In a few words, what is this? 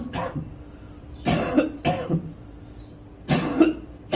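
retching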